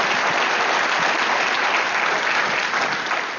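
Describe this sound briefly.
Audience applauding steadily.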